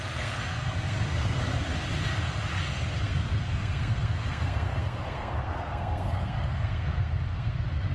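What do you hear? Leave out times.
Airbus A330 twin jet engines spooling up for takeoff.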